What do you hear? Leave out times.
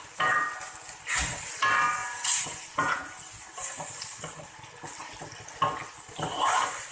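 Wooden spatula stirring wet cassava leaves in an aluminium wok: irregular knocks and scrapes against the metal, some making the wok ring briefly, with the soft slosh of the cooking liquid.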